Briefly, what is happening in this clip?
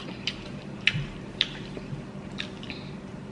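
Close-miked chewing of chicken wings: irregular wet mouth clicks, lip smacks and bites, over a faint steady hum.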